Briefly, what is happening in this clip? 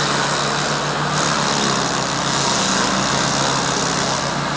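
Stump grinder running hard as its cutter wheel grinds a date palm stump to chips.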